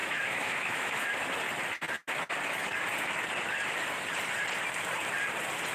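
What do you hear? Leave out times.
Steady rain, an even hiss.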